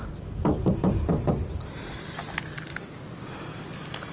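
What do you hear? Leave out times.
A few sharp, light knocks and clicks.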